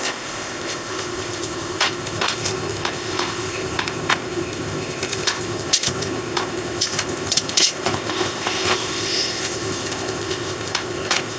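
Steady electrical hum from workshop equipment, with irregular sharp clicks and clinks of hard objects on the work table.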